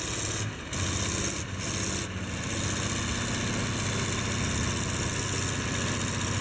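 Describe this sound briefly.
Massey Ferguson 1102 tractor's diesel engine working, pulling a manure spreader through mud.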